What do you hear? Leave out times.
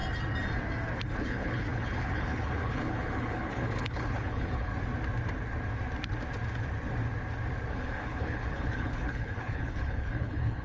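Steady wind rushing over the microphone of a camera moving with a bicycle race, a loud, even low rumble with a hiss above it.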